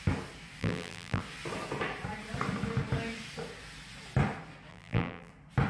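Basketball dribbled on a ceramic tile floor: three quick bounces about half a second apart, a pause of about two seconds with quieter sounds, then three more bounces.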